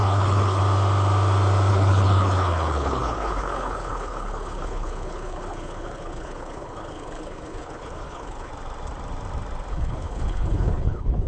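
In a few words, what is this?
car engine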